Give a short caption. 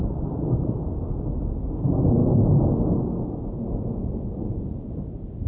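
Thunder from a nearby storm.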